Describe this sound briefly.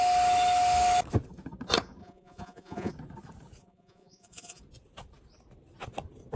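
Cordless handheld mini vacuum cleaner running, a steady whine over rushing air as it sucks up cat litter.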